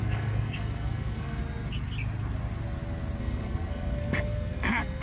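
Daihatsu Copen's power-operated retractable hardtop closing: a steady whine from its drive mechanism starts about halfway through and slowly sinks in pitch, over the low hum of the idling 660 cc engine. Two short louder sounds come near the end.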